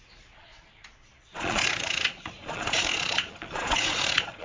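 Hero Honda Splendor Plus single-cylinder engine being cranked over with its spark plug out of the head, starting about one and a half seconds in. The new NGK plug is held in its cap against the cylinder fins for a spark test.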